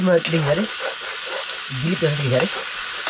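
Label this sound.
frying food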